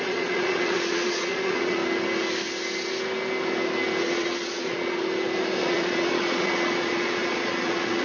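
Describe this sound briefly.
Upholstery wet-extraction vacuum running steadily with a humming motor, its clear hand tool drawn over the wet sofa fabric to suck out the water.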